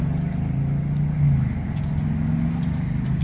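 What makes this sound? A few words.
motor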